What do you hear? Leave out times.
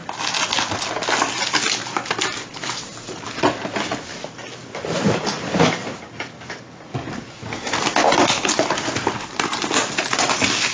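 Plastic and foil wrapping crinkling as a cardboard trading-card box is opened and its foil card packs are handled and stacked, in irregular crackly spells with sharp taps between them.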